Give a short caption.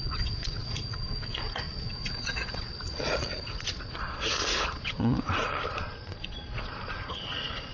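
People chewing and biting duck meat off the bone: soft wet mouth sounds with scattered small clicks and crunches.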